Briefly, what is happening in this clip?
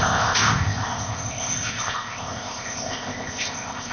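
Scattered crackles and snaps of dry leaves as a baby macaque scampers over leaf-strewn ground.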